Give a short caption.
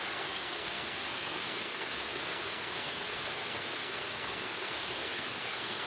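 Tall waterfall falling steadily: a constant, even rush of water.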